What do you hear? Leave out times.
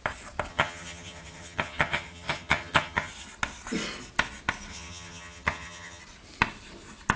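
Chalk writing on a blackboard: an irregular string of sharp taps and short scratches as letters are written, with brief pauses between strokes.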